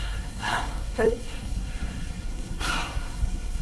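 A young woman's breathing: two audible breaths, one about half a second in and one near three seconds in, with a single spoken word between them, in a dramatic pause.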